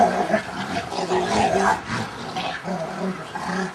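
A Rottweiler and a Staffordshire bull terrier play-fighting, with a string of short growls.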